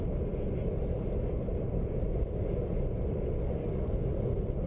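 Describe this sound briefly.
Steady wind and road noise in a car moving at speed with its side window partly open.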